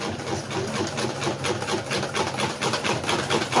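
Wire whisk beating a besan-and-yogurt batter in a stainless steel bowl: a rapid, even clatter of the wires against the steel, several strokes a second.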